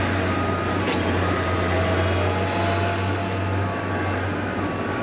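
Distant jet engine noise across an airfield: a steady rumble with a low, even hum, lightening slightly near the end.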